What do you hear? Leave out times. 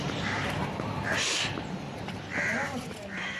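Crows cawing several times.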